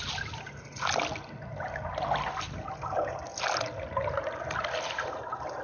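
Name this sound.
paddling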